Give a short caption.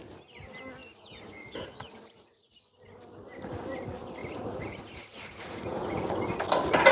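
Honey bees of a swarm buzzing faintly as they fly around the disturbed cluster.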